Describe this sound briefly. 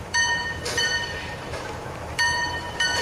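Climax geared steam locomotive working a train across a curved timber trestle.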